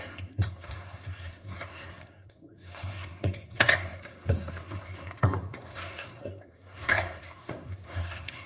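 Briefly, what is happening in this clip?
Raw fish pieces being mixed by hand with spice powder in a stainless steel bowl.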